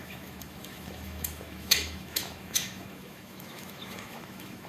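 Kittens and a mother cat eating roast chicken off a platter: faint chewing with a few sharp clicks, three close together about two seconds in.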